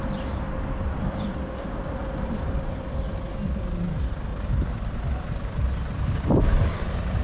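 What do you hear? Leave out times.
Road traffic.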